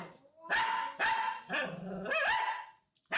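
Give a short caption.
A dog barking repeatedly in quick runs of several barks, growling low between them.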